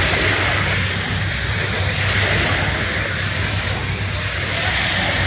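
Steady outdoor noise of wind rumbling on the microphone and small lake waves washing at the shore, even in level throughout.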